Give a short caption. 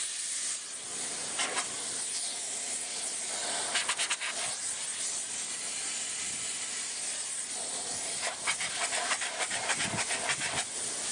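Spray-foam insulation gun hissing steadily as it sprays foam onto a wall, with stretches of rapid crackling.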